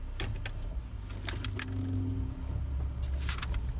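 1988 Dodge Raider running on the move, heard from inside the cab as a steady low engine and road rumble, with a few light clicks and knocks from the interior.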